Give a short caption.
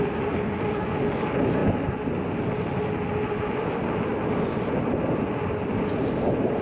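Electric bike riding at speed: steady road and wind noise with a motor whine from its 750 W motor.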